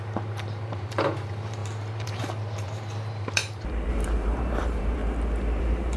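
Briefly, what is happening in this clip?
Stainless steel plates and a small steel bowl being handled on a table, giving a few scattered clinks and knocks.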